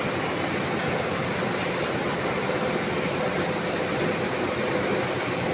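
Textile comber machine and the spinning-mill machinery around it running: dense, steady mechanical noise with a steady mid-pitched hum running through it.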